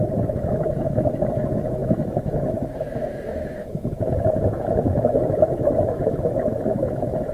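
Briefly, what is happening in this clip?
Muffled underwater sound heard through a camera housing.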